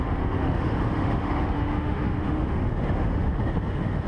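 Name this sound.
car engine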